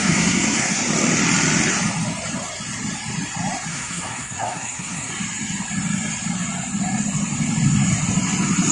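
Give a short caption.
Many small motorcycle and scooter engines running and pulling away together in dense, slow traffic.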